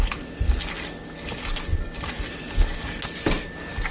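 A hand squishing and kneading a wet raw ground-turkey mixture in a glass bowl, with soft, irregular thuds and a few faint clicks.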